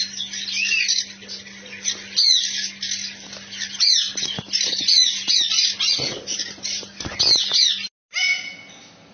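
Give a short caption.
Caged ring-necked parakeets and conures squawking and chattering, with many calls overlapping over a steady low hum.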